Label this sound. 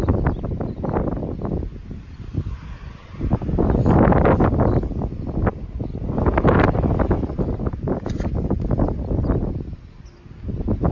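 wind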